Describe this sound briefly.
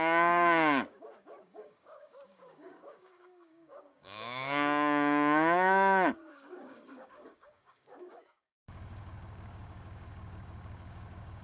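Cow mooing: two short moos over a steady low hum.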